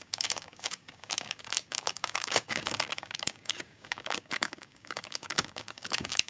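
A hard drive's shiny plastic anti-static bag crinkling and crackling without pause as hands twist and pull at it to get it open. The bag is sealed tight and hard to open.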